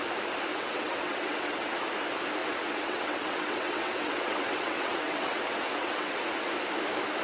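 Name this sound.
rain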